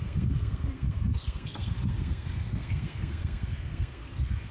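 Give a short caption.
Outdoor ambience: an uneven low rumble, the loudest part, under repeated short high chirps that fall in pitch.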